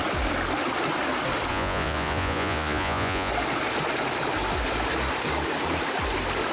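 A small stream running: a steady, even rush of flowing water.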